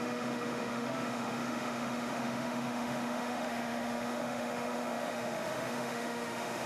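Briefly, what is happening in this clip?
International Harvester 1086 tractor's diesel engine running hard at steady high revs while pulling a sled.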